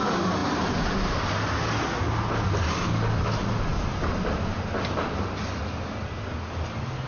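Electric tram slowing down: its motor whine falls away in the first moment, then a low rumble with scattered clicks and knocks as it comes gradually to a halt.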